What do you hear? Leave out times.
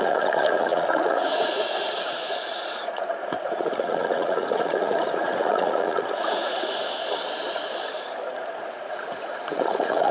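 Scuba diver breathing through a regulator underwater.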